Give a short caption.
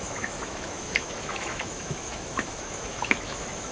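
Night insects trilling in one steady high-pitched drone over light waves lapping and trickling against lava rock.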